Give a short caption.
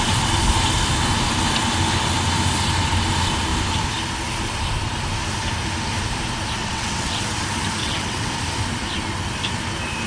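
A 7.25-inch gauge live steam model of a Union Pacific Big Boy locomotive running, heard as a steady hiss and low rumble with a few faint clicks.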